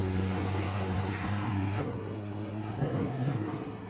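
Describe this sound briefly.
Heavy diesel trucks and cars drive over a railway level crossing.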